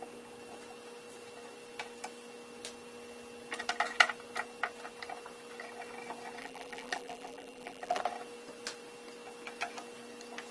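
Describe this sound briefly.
Scattered light clicks and taps of a screwdriver and hands on a spot welder's sheet-metal case as its cover screws are worked, coming in irregular clusters over a faint steady hum.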